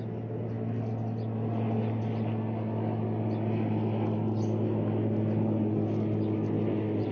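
A motor or engine running steadily, giving a low even drone that swells a little about one and a half seconds in. Brief faint high chirps from lovebirds come through now and then.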